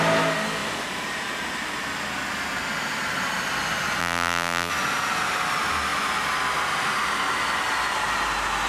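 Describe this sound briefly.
2009 Pontiac G8 GXP's 6.2-litre LS3 V8 at full throttle in a dyno pull.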